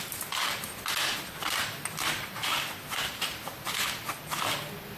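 Hand-turned pepper mill grinding pepper: about ten short grinding strokes, roughly two a second, stopping shortly before the end.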